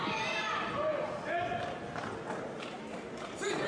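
Indistinct voices calling out across a large, echoing sports hall, with a louder call near the end and a few dull thuds.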